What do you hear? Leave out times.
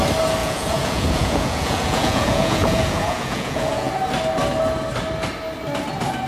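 Empty container flat wagons of a freight train rolling past at speed, their wheels clacking over rail joints as the tail of the train goes by. A repeated two-note tone sounds over the rumble in short runs.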